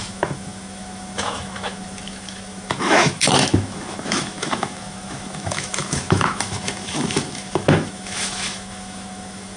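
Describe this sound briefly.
Plastic shrink-wrap crinkling and tearing as it is stripped off sealed trading card boxes, with irregular crackles, rustles and small clicks as the cardboard boxes and hard plastic card cases are handled.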